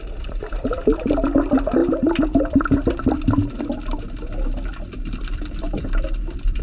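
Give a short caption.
Underwater sound picked up by a camera in its waterproof housing: a muffled steady rush and hum.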